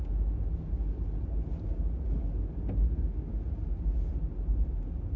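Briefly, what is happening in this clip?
A car driving on a wet road, heard from inside the cabin: a steady low rumble of engine and road noise.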